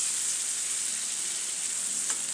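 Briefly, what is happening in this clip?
Prawns in a bubbling masala sauce sizzling steadily in a frying pan while a spatula stirs them.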